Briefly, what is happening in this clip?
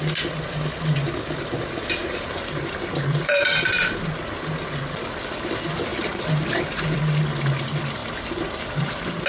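A pot of tomato stew simmering in a stainless steel pot, with a few sharp knocks and clinks as the glass lid, a tuna can and a wooden spatula meet the pot.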